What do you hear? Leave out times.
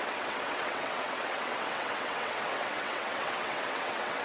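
Steady rush of fast-flowing mountain water, an even hiss with no breaks.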